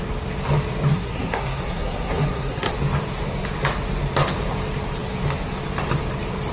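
A metal spoon stirring oiled, marinated chicken pieces in a plastic tub, with scattered clicks of the spoon against the container, the loudest a little before four seconds in. A steady low hum runs underneath.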